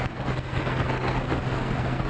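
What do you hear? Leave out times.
Motorcycle engine running at a steady cruising speed, a constant low drone, with wind rushing over the microphone.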